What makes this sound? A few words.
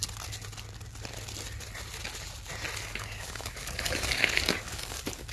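footsteps on gravel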